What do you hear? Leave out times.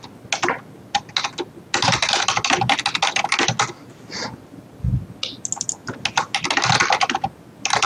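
Typing on a computer keyboard: quick runs of keystrokes in several bursts, with short pauses between them.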